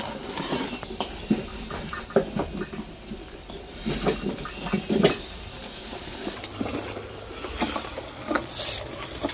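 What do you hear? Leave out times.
Crunching and rustling of footsteps and tyres rolling over dry leaves and dirt as a derelict Demak DTM 150 motorcycle is pushed along with its engine off: an uneven run of small crackles and clicks.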